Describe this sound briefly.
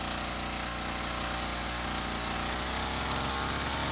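Petrol string-trimmer engine, a small two-stroke, running steadily while it drives a 12 V car alternator as a homemade generator.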